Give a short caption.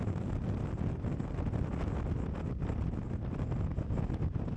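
Steady wind rush over the microphone of a BMW F 850 GS motorcycle riding at road speed, with engine and road noise underneath.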